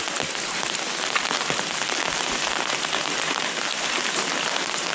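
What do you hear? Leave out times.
Light rain falling on an umbrella held overhead: a steady hiss of rain thick with many sharp individual drop hits. A few dull thumps stand out.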